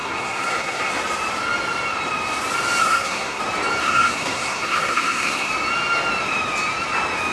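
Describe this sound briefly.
Freight train cars rolling slowly past, their steel wheels squealing against the rail in several high tones held steady with a slight slow waver, over the rolling noise of the train.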